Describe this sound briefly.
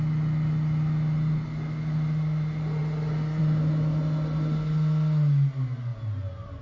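Benchman VMC 5000 CNC mill's spindle running at a steady pitch while an end mill cuts a nylon bushing.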